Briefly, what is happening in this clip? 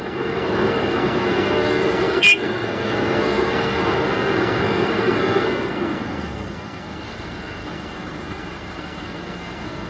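Excavator's diesel engine and hydraulics running steadily under load.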